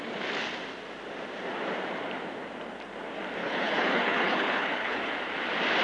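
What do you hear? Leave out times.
Stormy sea: waves breaking and churning, with wind.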